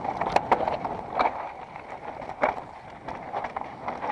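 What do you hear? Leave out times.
Mountain bike riding down rough, rocky dirt singletrack: a steady rush of tyres and air, with frequent rattling and sharp clacks as the bike hits rocks and bumps.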